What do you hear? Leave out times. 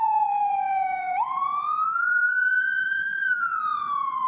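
Fire engine siren wailing: a loud tone that rises quickly.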